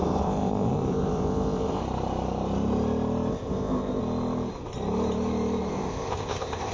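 Chinese ATV's engine running under throttle as it is ridden, holding a fairly steady pitch, with two brief drops in level about three and a half and four and a half seconds in.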